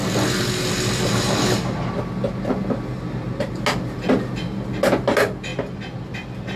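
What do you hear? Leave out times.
Construction-site noise.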